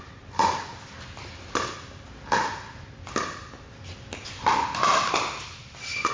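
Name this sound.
pickleball paddle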